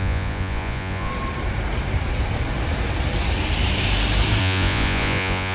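City street traffic: a city bus and cars driving past with a steady low rumble, swelling in the second half as a vehicle comes close.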